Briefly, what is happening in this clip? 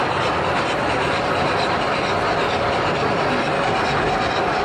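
Several model trains running at once on metal track: a steady rumble and rattle of wheels and motors.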